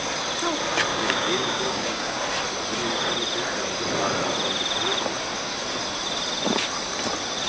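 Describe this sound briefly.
Insects chirping.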